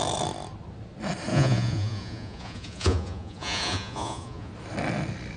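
A girl snoring in her sleep: four slow snores, about one every second and a half, with one sharp click about halfway through.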